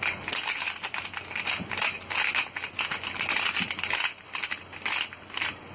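X-Man Volt Square-1 puzzle being handled and turned, its plastic layers giving off a scattered run of faint clicks and rattles.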